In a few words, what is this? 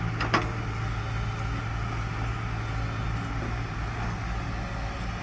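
excavator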